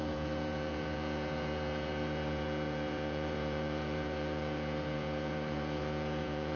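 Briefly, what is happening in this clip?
Outboard motor running steadily at speed, pushing the boat along, its note holding even throughout.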